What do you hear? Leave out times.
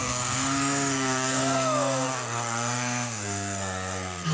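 Yamaha RX-Special two-stroke motorcycle engine revving hard while hauling a load of teak logs.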